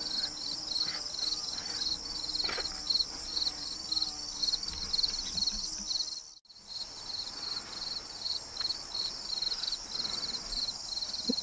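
A chorus of crickets and other insects: a high chirp pulsing about three times a second over a continuous higher trill. The sound cuts out for a moment about six and a half seconds in, then carries on as before.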